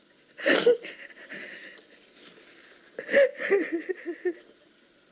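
A woman sobbing: two bouts of gasping, shaky crying, one about a second in and another around three and a half seconds in, with ragged breathing between.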